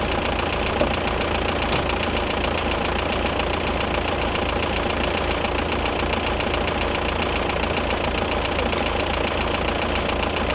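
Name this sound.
crossing bell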